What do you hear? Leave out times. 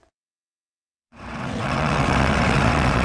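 Deutz-Fahr Agrotron tractor's diesel engine running steadily.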